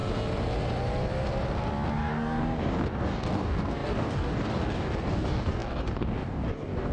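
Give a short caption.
Suzuki SV650's 645 cc V-twin engine under way.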